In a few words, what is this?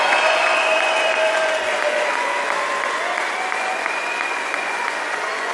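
applause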